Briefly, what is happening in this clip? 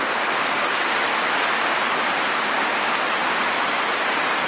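Steady rush of a fast-flowing river running over riffles.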